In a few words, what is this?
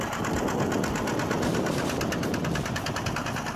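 boat engine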